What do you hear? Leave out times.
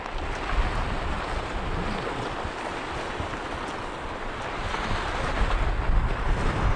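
Continuous rough rushing noise with heavy wind buffeting on the microphone, as a person in motorcycle gear is dragged across coarse, gravelly asphalt behind a car on tow ropes.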